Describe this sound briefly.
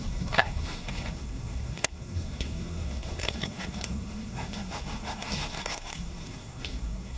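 A large knife cutting through a raw fish along its backbone on a wooden chopping block, with scraping and rubbing of the blade and a few sharp knocks against the wood.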